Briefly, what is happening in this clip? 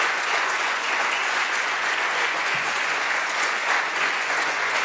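Sustained applause from a roomful of people clapping, steady and unbroken for about half a minute.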